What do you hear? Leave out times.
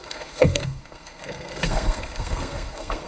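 Jackdaws at a wooden feeder table, close to the microphone: bursts of wing flapping and scrabbling on the wood, with short harsh calls.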